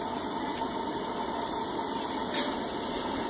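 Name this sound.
camp stove burner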